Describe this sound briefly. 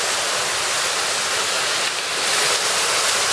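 Storm drain overflowing into a fountain, muddy water gushing out and rushing across a flooded street in a steady loud rush; the drain cannot take the volume of rainwater.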